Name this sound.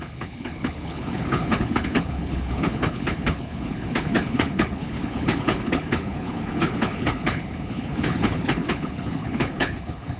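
diesel train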